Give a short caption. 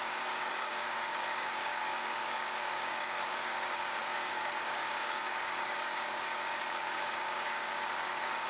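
Wilesco D28 toy steam engine running fast on live steam with its throttle opened up, driving its dynamo: a steady whir with held tones.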